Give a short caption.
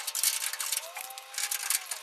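Hand work on the transmission and axle hardware of a VW Karmann Ghia chassis: a wrench and bolts clicking, clinking and scraping against metal as the bolts are fitted, with stretches of rubbing noise.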